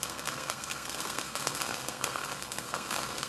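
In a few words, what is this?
welding arc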